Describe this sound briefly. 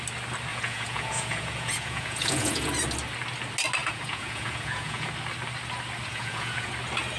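A pot of vegetable soup at a rolling boil on a gas burner, bubbling steadily over a low, constant hum.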